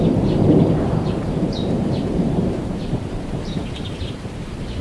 First time I record here. It was raining so i catched the opportunity to make an audio clip